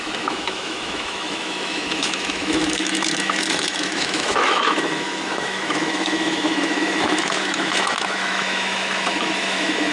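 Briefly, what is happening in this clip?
RC4WD Trail Finder 2 scale RC rock crawler driving slowly over rocks, its electric motor and gearbox whining steadily. Tyres crunch and small stones click and rattle.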